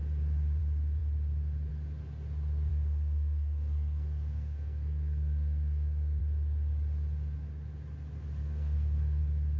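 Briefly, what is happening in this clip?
Boat engine running with a steady low drone.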